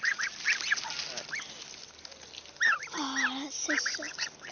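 Greylag goose family calling at close range: clusters of short, high peeping calls in quick runs, with a lower, drawn-out sound about three seconds in.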